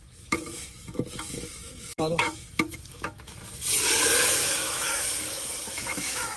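Metal utensils clatter against a pan, then about four seconds in something goes into hot oil and it starts to sizzle loudly, the hiss easing off slowly.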